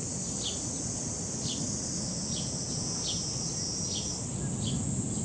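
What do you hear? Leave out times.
Steady high-pitched shrilling of insects.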